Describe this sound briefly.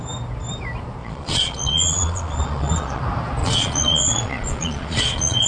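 Gray catbird calling from a backyard feeder.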